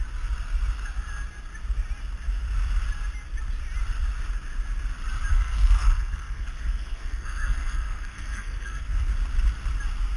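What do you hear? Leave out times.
Wind rumbling and buffeting on a GoPro Hero 2 action camera's microphone while skiing downhill, with gusty swells.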